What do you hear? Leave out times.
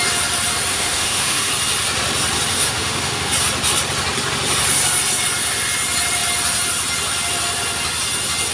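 Engine-driven sawmill running steadily, its saw cutting lengthwise through timber as it is pushed along the feed table.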